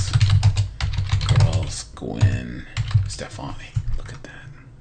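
Typing on a computer keyboard: a quick run of key clicks as a search query is entered, with a few low vocal sounds from the typist in between. The typing stops shortly before the end.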